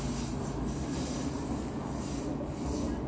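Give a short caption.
Vienna U-Bahn SGP Type U2 car (rebuilt from a Type U), heard from inside the passenger compartment, pulling out of a station into the tunnel: a steady running rumble that grows slightly louder.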